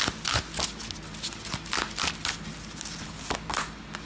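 Oracle cards being shuffled and handled by hand: a series of sharp card snaps and clicks in three short clusters, the last two near the end as a card is drawn and laid down.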